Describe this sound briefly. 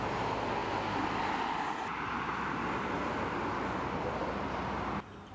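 Road traffic on a multi-lane highway.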